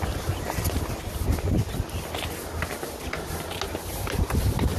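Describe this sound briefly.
Footsteps of people climbing stone steps.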